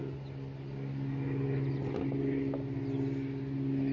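A motor running steadily with an even low hum. A sharp click about two seconds in, and a fainter one half a second later.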